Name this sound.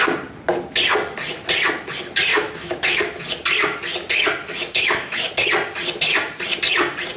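hand plane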